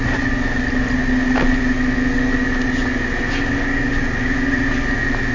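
Steady industrial machine hum, with a low tone and a higher whine held level over a low rumble, and a few faint knocks.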